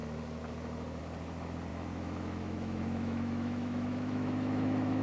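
Bell 47 helicopter hovering low, its piston engine and rotor making a steady drone that grows louder and rises slightly in pitch toward the end.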